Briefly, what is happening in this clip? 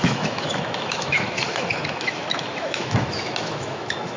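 Table tennis rallies: the celluloid ball clicking sharply off the rubber-faced bats and bouncing on the table, in quick irregular exchanges, over a steady murmur of hall noise.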